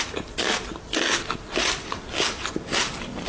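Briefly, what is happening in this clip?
A man's mouth nibbling and kissing a Weimaraner's ear.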